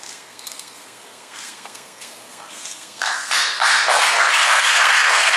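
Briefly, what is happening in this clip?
Audience applauding.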